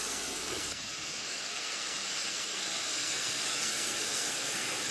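Steady, even hiss of road vehicle noise, with no distinct knocks or voices.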